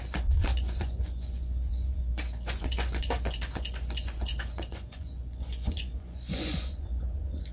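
Tarot cards being shuffled and handled: a run of quick clicks and taps, with a dull thump about half a second in.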